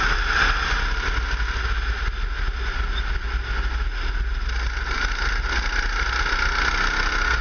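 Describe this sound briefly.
Go-kart engine running at speed through a lap, heard from the kart itself with a steady heavy rumble of wind on the microphone. The engine note rises and falls only slightly through the corners.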